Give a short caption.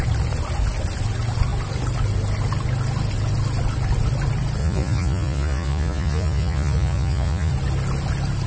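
Water running and trickling through a concrete drainage culvert: a steady low rumble with a hiss over it.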